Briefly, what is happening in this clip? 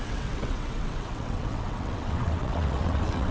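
City street traffic: cars running past with a steady low rumble.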